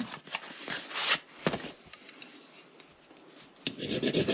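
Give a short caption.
A ferro rod is scraped hard with a striker in long rasping strokes, throwing sparks into tinder in a small wood stove.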